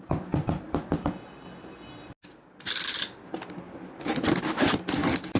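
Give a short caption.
Cardboard packaging being handled and opened by hand.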